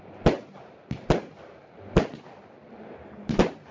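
Fireworks going off in quick succession: a multi-shot firework firing small shells into the air, a run of sharp bangs about once a second, two close together near the end.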